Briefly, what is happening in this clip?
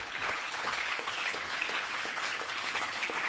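Audience applauding steadily, a dense patter of many hands clapping.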